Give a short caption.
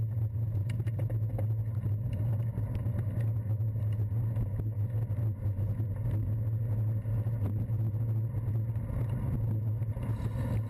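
Steady low rumble of wind and road vibration on a handlebar-mounted GoPro Hero 2 as a bicycle rides on wet city streets.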